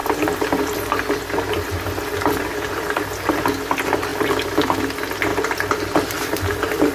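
Chicken wings frying in hot oil in a pan over low heat: a soft, steady sizzle with scattered small pops and crackles.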